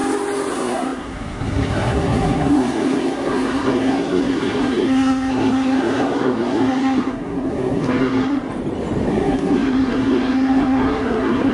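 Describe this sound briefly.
Union Pacific Big Boy 4014 steam locomotive sounding its whistle as it passes at speed.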